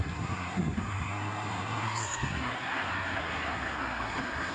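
Audi A3 1.4 TFSI with a full Magnaflow exhaust driving up and passing close by: a steady engine note from about a second in, giving way after about two seconds to a steady rushing noise as the car goes past.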